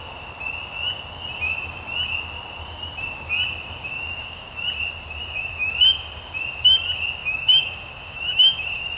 After almost a week of temperatures in the upper 50s/lower 60s, the temperature dropped and these Pseudacris crucifer chorus frogs became a little subdued by 12am on a Saturday night. For many years, this marsh has been one of several local sites for the state's annual frog and toad survey. From 1882-1902, this site bordered the roadbed for the Bear Lake & Eastern Railroad. Stereo mics (Audio-Technica, AT-822 & Aiwa CM-TS22), recorded via Sony MDs (MZ-NF810 & MZ-R700, pre-amps) and Tascam DR-60DmkII.
24 April 2016, 00:01